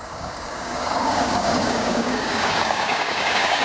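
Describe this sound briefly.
Indian Railways Jan Shatabdi Express, hauled by an electric locomotive, passing close by at high speed.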